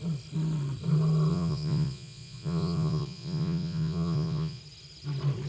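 Lion roaring: a run of deep grunts, a little under two a second, growing fainter near the end.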